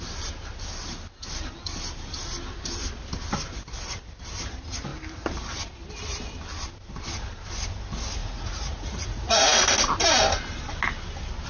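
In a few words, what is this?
paintbrush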